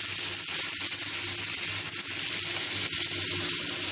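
Chicken curry with potatoes sizzling and frying in a kadhai as the gravy cooks down, with a spatula stirring and scraping the pan now and then.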